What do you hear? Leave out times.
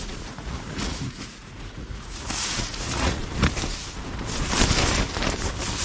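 Naturehike Cloud Tunnel 2 tent battered by storm wind, heard from inside: gusts swelling and easing, with the fabric flapping and snapping sharply again and again.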